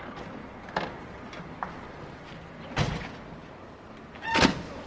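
Car doors being shut with a thud, the loudest and last near the end, over a steady outdoor background hiss, with a couple of lighter knocks earlier.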